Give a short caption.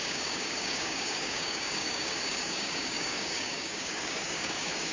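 Steady rushing hiss of a streamside outdoor ambience.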